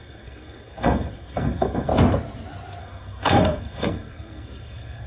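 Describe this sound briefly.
A handful of sharp knocks and clatters.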